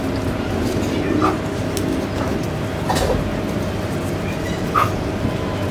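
Banana leaves rustling and crinkling as they are rolled and folded by hand to wrap steamed pumpkin cakes, with a few short, high squeaks spaced a couple of seconds apart.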